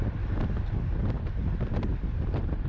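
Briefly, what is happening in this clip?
Wind buffeting a bicycle-mounted camera's microphone at racing speed, a loud, steady rush over a continuous low rumble.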